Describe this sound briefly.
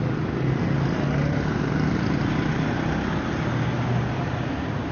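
Street traffic: a steady hum of vehicle engines and tyres.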